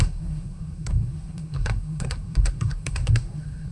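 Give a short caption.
Typing on a computer keyboard: irregular runs of keystroke clicks with short pauses between bursts, over a faint steady low hum.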